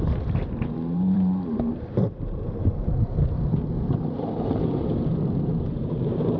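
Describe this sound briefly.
Skateboard wheels rumbling steadily over concrete, picked up close to the board.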